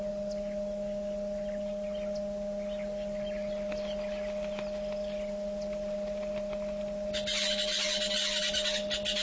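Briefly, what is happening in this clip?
A steady low electrical hum with a higher steady tone above it, over which birds chirp.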